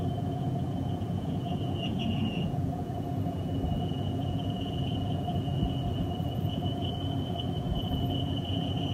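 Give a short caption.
Metal lathe turning a bar while the cutting tool peels off long stringy chips: a steady machine hum with a thin, high whistle from the cut.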